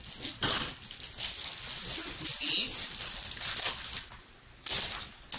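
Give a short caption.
Blind-box toy packaging crinkling and tearing as it is opened by hand.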